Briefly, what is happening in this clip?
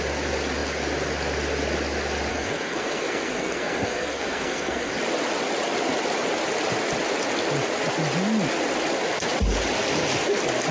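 River water running over a rocky bed in a steady rush.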